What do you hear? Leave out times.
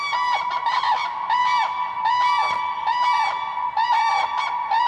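Common cranes (Grus grus) calling.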